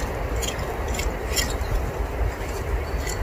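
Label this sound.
hand trowel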